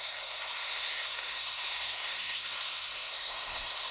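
Airbus A320 jet engines passing close as the airliner touches down on the runway: a loud, steady rushing hiss that swells about a second in.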